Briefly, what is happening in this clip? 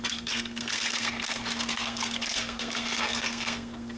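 Sterilization pouch rustling and crinkling, with light clicks of metal dental instruments, as the instruments are handled and packed. The sounds come in irregular bursts over a steady low machine hum.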